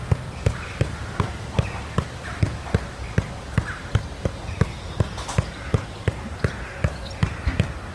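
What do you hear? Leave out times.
A football being juggled on the foot in keepie-uppies.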